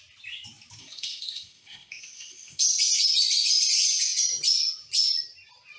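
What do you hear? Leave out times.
A colony of zebra finches calling: many short chirps overlapping one another, thickening into dense spells of chatter now and then.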